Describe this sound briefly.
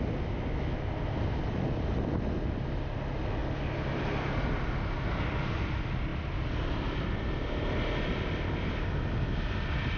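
Honda PCX 150 scooter on the move, heard from the rider's camera: its single-cylinder engine running, with pitch shifting slowly as it speeds up and slows, under steady wind noise on the microphone.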